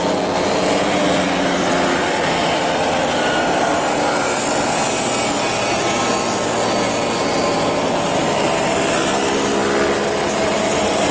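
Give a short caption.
A long procession of classic two-stroke mopeds riding past one after another, many small engines buzzing at once, their pitches rising and falling as riders pass and change throttle.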